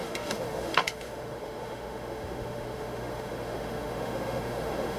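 A few light taps and clicks as paper and a plastic ruler are handled on a table, the sharpest about half a second in, over a steady low background hum.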